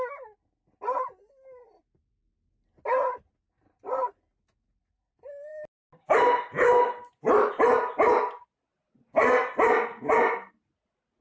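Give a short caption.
Beagle barking. A few short, spaced barks come first.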